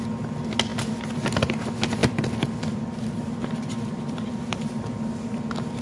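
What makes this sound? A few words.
handling noise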